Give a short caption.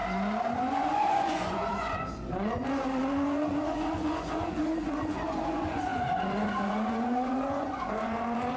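Car engine at high revs.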